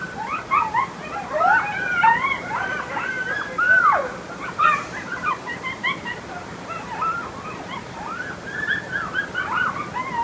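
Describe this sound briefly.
A group of coyotes howling, many voices overlapping in quick rising and falling calls.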